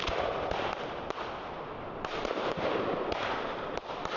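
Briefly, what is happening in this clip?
Large professional fireworks display firing without a break: many sharp bangs in quick succession over a continuous dense crackle.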